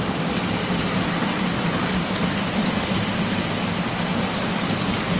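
N scale model freight train rolling along its track, the cars' wheels giving a steady rattling hiss with faint scattered clicks over a low steady hum.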